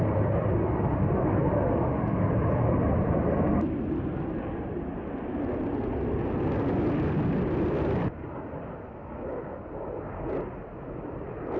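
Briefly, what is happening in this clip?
F-35 fighter jet flying overhead, the steady rushing noise of its F135 turbofan engine.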